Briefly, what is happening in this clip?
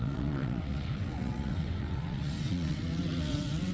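Motocross dirt bike engines running on the track, revving up and down with the pitch rising and falling repeatedly.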